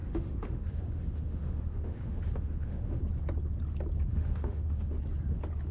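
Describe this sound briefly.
Steady low wind rumble on the microphone, with scattered faint clicks and ticks.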